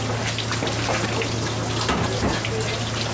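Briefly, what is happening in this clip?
A large pot of noodle water at a boil, with water splashing as noodles are scooped out with a strainer basket.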